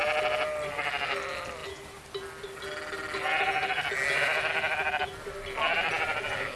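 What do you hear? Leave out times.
A flock of sheep bleating: many overlapping bleats of differing pitch, one after another with brief gaps.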